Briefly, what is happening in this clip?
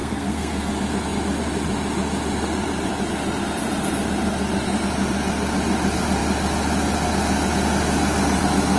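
Passenger coaches rolling slowly along the track while a Class M4 diesel locomotive's engine grows steadily louder as it draws near.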